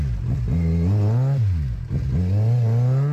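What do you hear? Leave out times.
Kawasaki Z1000 inline-four motorcycle engine being revved in about four throttle blips, its pitch climbing and falling back each time.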